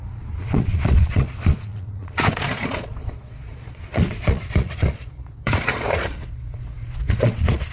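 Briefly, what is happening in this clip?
A series of sharp cracks and knocks in irregular clusters, with short rustling scrapes between them.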